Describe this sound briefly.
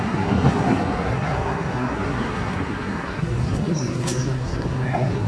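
Outdoor ambience: a steady low rumble.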